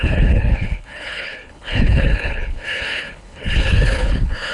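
A man's heavy breathing close to the microphone: about six breaths in a steady rhythm, each under a second long, with a low rush of air on the mic at each one.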